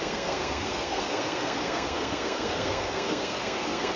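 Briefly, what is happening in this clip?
A river flowing: a steady, unchanging rush of water.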